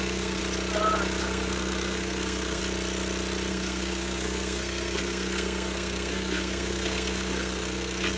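A small engine running at a steady speed, an even low drone that does not change, most likely the engine-driven pump that circulates water down the borehole drill pipe.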